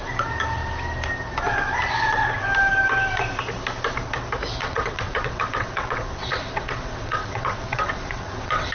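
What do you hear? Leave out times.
Metal spoon clinking against a drinking glass as milk powder is stirred into water.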